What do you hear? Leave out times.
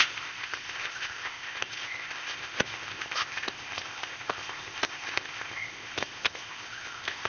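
Rain falling on open water.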